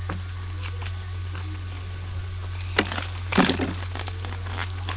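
Steady low hum throughout, with scattered clicks and rustles of Pokémon cards being handled; the busiest, loudest handling comes about three to four seconds in.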